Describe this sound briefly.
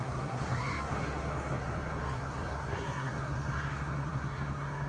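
Steady low motor hum, like a running engine or passing traffic, over a constant background hiss.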